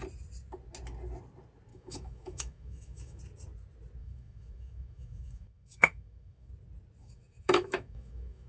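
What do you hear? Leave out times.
Handling noises of small steel tooling: scattered sharp clicks and taps as a rod is fitted into a keyless drill chuck.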